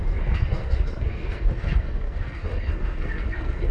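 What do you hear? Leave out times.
Electric scooter riding over a gravel forest path: wind rumbling on the microphone, with tyres crunching and irregular small clicks and rattles from the bumps.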